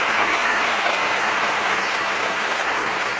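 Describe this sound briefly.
Audience applause played backwards: a dense patter of clapping that holds steady.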